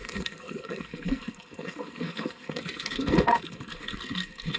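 Lake water lapping and splashing against shoreline rocks in small, uneven splashes, with one louder sudden sound about three and a half seconds in.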